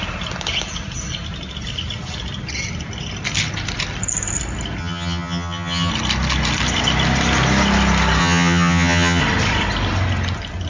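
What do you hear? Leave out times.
A cat chewing dry kibble out of a plastic tub, a string of small crunches and clicks, with birds chirping now and then.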